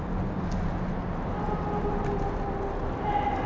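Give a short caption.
Road traffic noise and wind rushing over the microphone of a moving bicycle.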